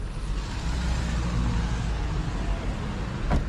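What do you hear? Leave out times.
Road vehicle noise.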